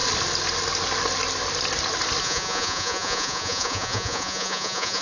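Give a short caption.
Chopped onions sizzling and crackling in hot red palm oil in a stainless steel pot, stirred with a wooden spoon.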